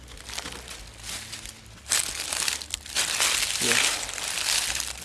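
Footsteps crunching and rustling through dry fallen leaves, quiet at first and then loud from about one and a half seconds in.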